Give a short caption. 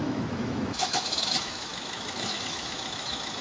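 Outdoor background sound.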